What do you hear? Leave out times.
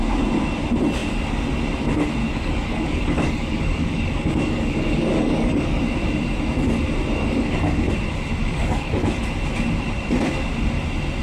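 Passenger train running along the line, its wheels clacking over rail joints in an irregular series of sharp knocks over a steady rumble.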